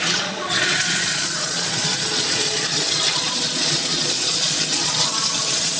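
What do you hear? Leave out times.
Pull-down kitchen faucet spraying water into a stainless steel sink, a steady hiss and splash of running water.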